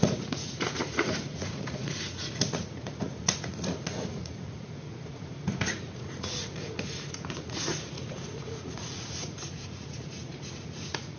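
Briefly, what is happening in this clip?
A sheet of paper being folded by hand into a paper airplane: faint rustling and crinkling as fingers press and run along the creases, with scattered light clicks.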